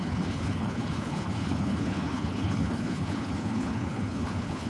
Elbweg, Rathen, Deutschland - night ambience with cricket and train
Kurort Rathen, river Elbe, night ambience at the railroad crossing. Something's squeaking, a cricket tunes in, a very long freight train is passing by at low speed and can be heard very long, echoing in the Elbe valley. After 5 minutes, the next train is arriving already.
(Sony PCM D50)